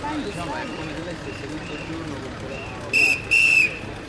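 Two short, loud, high-pitched whistle blasts in quick succession near the end, over the chatter of a walking crowd.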